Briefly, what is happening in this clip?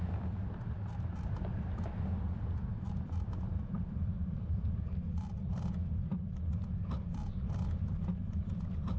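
Steady low rumble of wind buffeting the microphone of a camera carried on a moving bicycle, with scattered faint clicks and taps.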